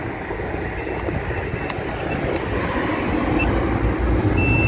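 A multimeter's continuity beeper gives a few short, broken beeps, then a held beep near the end as the probes make contact across the wire. This confirms the wire between the clockspring connector and the BCM is intact. A low rumble underneath grows louder.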